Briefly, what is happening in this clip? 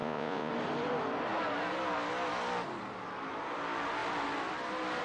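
Several late model stock cars' V8 engines racing at full throttle around the oval, their pitch rising and falling as the cars pass and back off for the turns.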